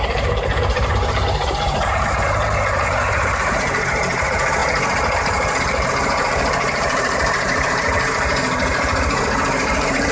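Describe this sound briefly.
Engine of a log-laden GAZ-66 cab-over truck running steadily as it moves slowly toward the listener.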